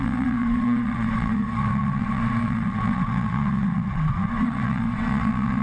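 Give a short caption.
Suzuki GSX-R sport bike's inline-four engine running on the road.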